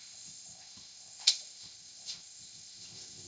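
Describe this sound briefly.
Bonsai scissors snipping twigs off a serut (Streblus asper) bonsai.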